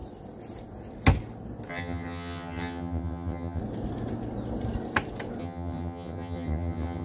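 Knocks and light clatter of a wooden hutch's doors and latches being handled, with one sharp loud knock a little over half a second in and another about four and a half seconds in.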